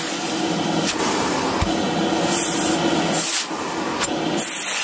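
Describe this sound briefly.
Electrolux Supercyclone 2100 W vacuum cleaner running at full power with its restored motor.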